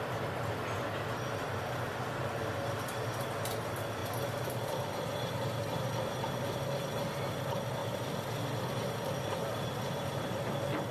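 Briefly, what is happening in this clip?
Belt-driven metal lathe running steadily while a tool bit faces the steel flange end of a truck axle shaft, cutting off curled chips. A steady low hum carries a steady mid-pitched tone, with a few faint clicks.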